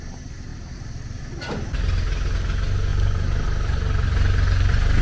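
A motor vehicle's engine running, faint at first and then growing steadily louder from about one and a half seconds in, as if approaching.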